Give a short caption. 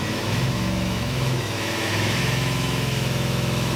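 383 cubic-inch V8 with a multi-port fuel injection system running on an engine dyno during volumetric efficiency calibration, its note shifting in steps as the engine speed is held and changed.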